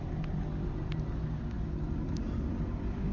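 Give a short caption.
Motor vehicle engine running close by as a steady low rumble.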